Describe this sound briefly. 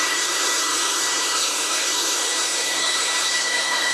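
Handheld hair dryer running steadily, a constant rush of air with a steady whine. It is blowing on wet acrylic paint to dry it so the next colour will stick.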